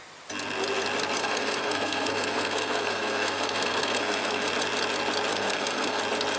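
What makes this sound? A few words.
sewing machine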